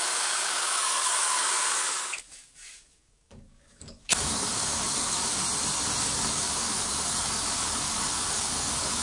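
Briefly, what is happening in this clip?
Greenworks cordless drill running in bursts, turning a bench vise's lead screw through a homemade socket adapter to wind the jaws open and shut. A few short bursts come first.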